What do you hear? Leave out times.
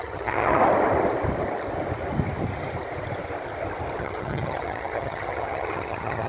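Shallow river running over rocks: a faint, steady rush of water.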